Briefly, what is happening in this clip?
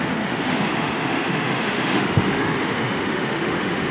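Water cascading down a rock face, a steady rush, with a couple of faint knocks.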